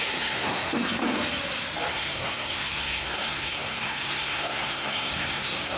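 Telescopic steel tower mast being extended, its raising mechanism running with a steady mechanical noise and a few clunks about a second in.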